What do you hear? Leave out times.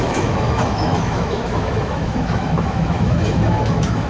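Passenger train running, heard from on board: a steady rumble of wheels on rail, with scattered light clicks and knocks.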